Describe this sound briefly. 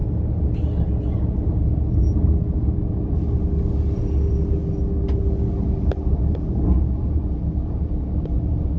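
Southeastern Class 395 electric train running at speed, heard from inside the carriage: a steady low rumble with faint steady tones and occasional sharp clicks.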